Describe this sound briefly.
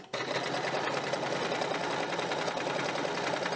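Electric domestic sewing machine stitching through two layers of cotton. It starts with a couple of short bursts.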